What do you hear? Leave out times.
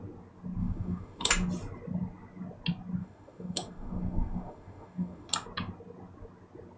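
Computer mouse clicking at irregular intervals, some clicks in quick pairs, over a faint steady low hum.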